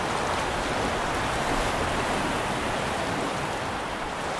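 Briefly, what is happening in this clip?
Sea water rushing and splashing along the hull of a wooden-style ship under way, with wind on the microphone.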